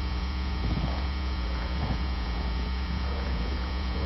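Steady electrical mains hum with a few faint, soft knocks, the clearest one near the end.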